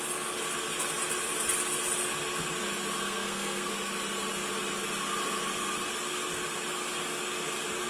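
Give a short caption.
CNC lathe running with a steady mechanical hum and whine.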